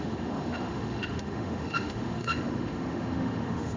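A bird chirping: a series of short, sharp chirps about half a second apart, over a steady low background hum.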